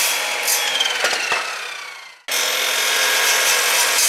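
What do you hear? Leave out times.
Evolution sliding miter saw with a metal-cutting blade cutting through steel black pipe. Two sharp knocks come first.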